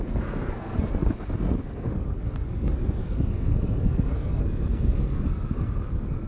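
Heavy wind rush on the microphone of a moving motorcycle, a Kawasaki Versys-X 300, with engine and tyre noise under it on a gravel track. The noise dies away near the end.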